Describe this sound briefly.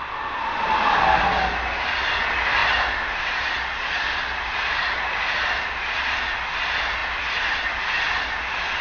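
Electric passenger train passing close at speed, an electric locomotive hauling SBB coaches.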